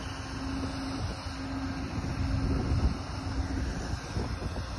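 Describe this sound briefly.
Amtrak GE Genesis diesel-electric passenger locomotive and its train rumbling past close by, with wind on the microphone and a steady engine hum.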